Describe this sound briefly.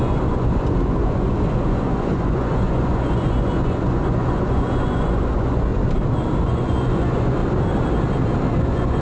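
Steady cabin noise of a car driving along: engine and tyre rumble on the road surface, heard from inside the car.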